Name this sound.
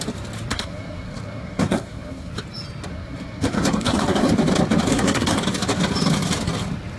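tow truck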